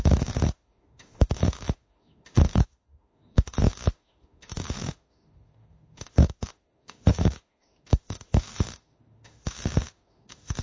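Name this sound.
welder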